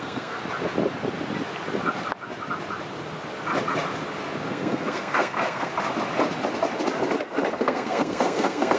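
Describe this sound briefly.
KRL Commuterline electric commuter train passing close by, its wheels clicking rapidly over the rail joints along with the steady rumble of the cars.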